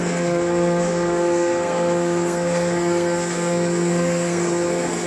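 Hydraulic scrap baler's electric motor and pump unit running with a steady, even hum.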